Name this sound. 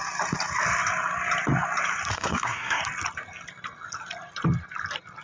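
paddle splash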